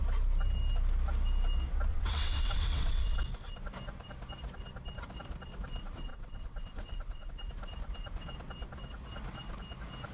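An articulated lorry's reversing alarm beeps steadily over and over, heard from inside the cab, as the lorry backs up. Under it the diesel engine rumbles loudly, then drops much quieter about three and a half seconds in, just after a short burst of hiss.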